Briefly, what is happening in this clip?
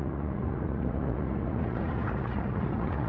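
Side-by-side UTV engine running under way on a trail, heard from the driver's seat. It runs steadily.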